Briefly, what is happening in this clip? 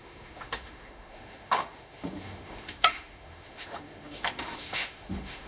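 Metal ladles knocking, clinking and scraping against a large metal cooking pot and clay pots in irregular strikes, a few of them sharper and louder.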